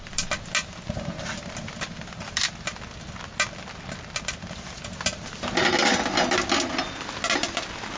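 Firewood crackling and popping as it burns inside a small camp wood stove: sharp, irregular pops, with a denser run of crackling about five and a half seconds in.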